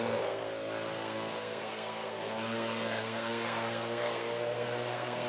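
String trimmer's small engine running steadily at high speed while its spinning nylon line whips against a hard-coated polycarbonate door panel.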